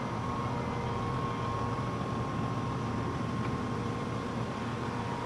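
Combine harvester running steadily as it cuts grain: a constant machine drone with a steady high whine over it.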